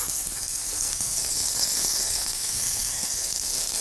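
Two beef steaks and a halved baguette searing in hot oil in a stainless steel frying pan: a steady sizzle with many small crackles.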